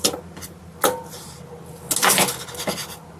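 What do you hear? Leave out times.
Kitchen knife slicing and chopping on a wooden cutting board in separate, uneven strokes.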